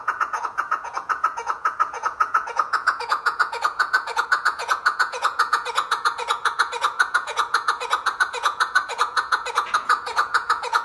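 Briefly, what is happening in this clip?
Caged chukar partridge calling.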